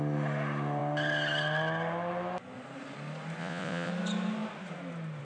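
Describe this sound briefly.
Sprint race cars driven hard past the roadside, one after another: engines revving up and dropping back several times through gear changes and lifts.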